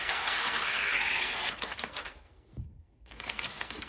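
Scissors sliding through a sheet of wrapping paper in one long cut lasting about two seconds, followed by fainter rustling of the paper.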